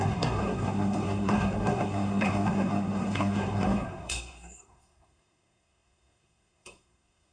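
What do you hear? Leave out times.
Midea front-loading washing machine in its first rinse: water running and splashing in the drum over a steady hum.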